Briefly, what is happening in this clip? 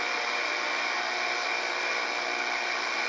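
Shortwave static from an Icom IC-R8500 communications receiver in AM mode: a steady hiss of band noise between stations as the dial is tuned across the lower edge of the 49 metre band.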